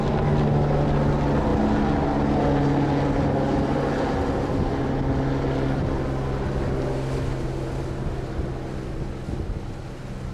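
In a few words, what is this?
engine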